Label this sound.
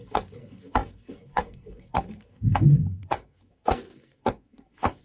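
knife chopping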